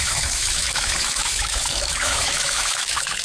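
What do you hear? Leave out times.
Water pouring in a steady stream from a plastic jerry can onto raw chicken pieces in a steel basin, splashing.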